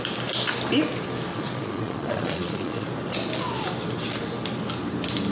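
Aluminium foil over a plastic party cup crinkling and clicking as it is handled, in short irregular bursts mostly in the first second and a half, with a few more later.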